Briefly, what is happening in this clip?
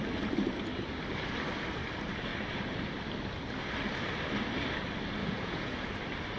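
Small waves washing onto a stony shore.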